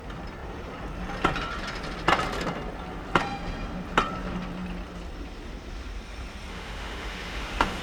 Whistle, steam and wheels, Toddington Station, Gloucestershire, UK - Steam Train
On the Gloucestershire and Warwickshire Railway at Toddington a steam train leaves. Voices, whistle, engine and bogies from close up. MixPre 3 with 2 x Beyer Lavaliers + Rode NTG3.